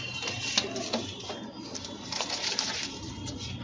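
Pigeons being handled in their loft: scattered light clicks, taps and rustles over a low steady hum.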